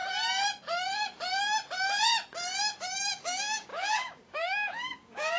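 Juvenile Australian magpies begging for food: a run of harsh, screaming calls, about two a second. Each call rises and then falls in pitch.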